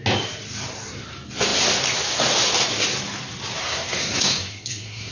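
Rustling and crinkling of a small wrapper and a white wipe being handled and unfolded, in uneven bursts, with a sharp tick about a third of half a second in and another near the end.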